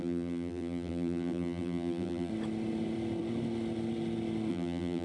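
Diesel engine of a garden pulling tractor at full throttle under load as it pulls a weight sled. It holds a steady high pitch.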